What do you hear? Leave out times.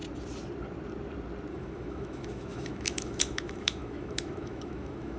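A cat biting and chewing a meat treat stick.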